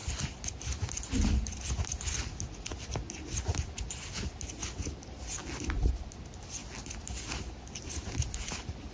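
Knitting needles clicking and yarn rubbing faintly and irregularly while purl stitches are worked.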